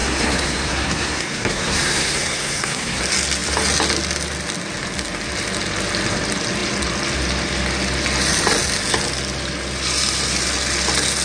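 Thin strips of beef sizzling in a stainless-steel pan while a slotted nylon spatula stirs and scrapes them, with a few light knocks of the spatula on the pan. The meat is at its first stage, cooking in the juice it has released before it starts to brown.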